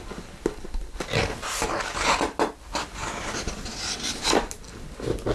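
A large page of a hardcover picture book being turned: a soft papery swish from about one to two and a half seconds in, ending in a sharp flap of the page, then light rustles of fingers brushing over the paper.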